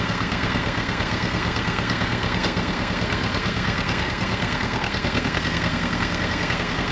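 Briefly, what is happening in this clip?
Engine of a 1998 Hardy diesel tractor running steadily.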